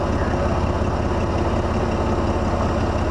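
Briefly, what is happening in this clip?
Hydraulic power unit running steadily with a rapid low pulse, driving the pressure test of a four-stage telescopic hydraulic cylinder.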